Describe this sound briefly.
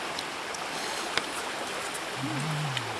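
Steady rush of river water, with scattered light clicks and a couple of short low-pitched glides.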